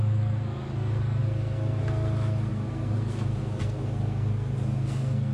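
Haldex Gen 4 coupling's electric precharge pump running with a steady hum, switched on through a diagnostic output test. A few faint ticks sound over it.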